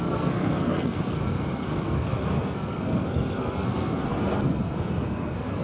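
Steady wind noise on the microphone and road noise from a vehicle moving along a road, an even rushing sound heaviest in the low end.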